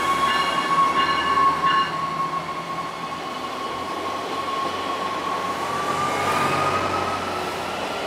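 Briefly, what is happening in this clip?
NJ Transit River Line Stadler GTW diesel-electric light-rail car pulling out of the station.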